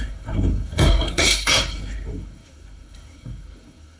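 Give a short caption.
Rusty nails being twisted out of a wooden closet door frame with a hand tool: clusters of sharp metallic clicks and scrapes against the wood, in three spells.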